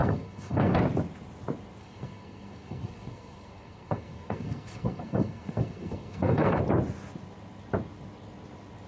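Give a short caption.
Irregular thumps and knocks on a mobile home roof.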